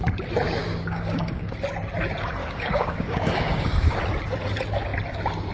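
Legs in rubber water boots wading through deep standing water, with water sloshing and swirling at each slow stride.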